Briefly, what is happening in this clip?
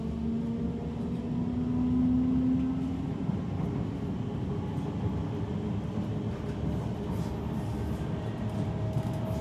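Kawasaki C151 metro train's traction motors whining in several slowly rising tones as it picks up speed, over steady wheel and track rolling noise.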